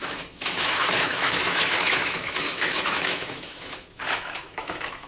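Thin plastic bag crinkling while in-shell walnuts are poured out and clatter onto a pile of unshelled peanuts and nuts on a woven tray, a dense rattle of many small knocks for about four seconds. Then a few separate clicks as the walnuts are shifted by hand.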